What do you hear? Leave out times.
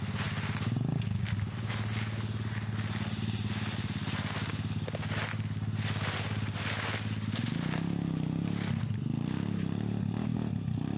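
Pitster Pro pit bike's big-bore single-cylinder four-stroke engine running and revving as it is ridden over dry leaf litter, under constant crackling and crunching of leaves and twigs.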